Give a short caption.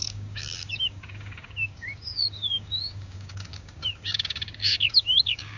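Magpie-robins singing and calling: a busy stream of quick, varied whistles and chirps.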